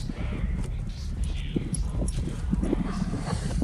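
Footsteps and a pack goat's hooves crunching irregularly on loose gravel and rock, over a steady low rumble.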